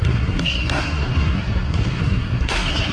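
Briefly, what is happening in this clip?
Pickleball rally on a hardwood gym court.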